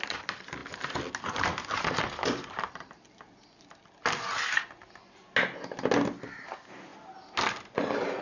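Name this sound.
plastic packaging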